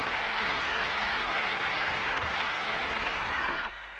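A large audience applauding steadily. The applause cuts off abruptly near the end.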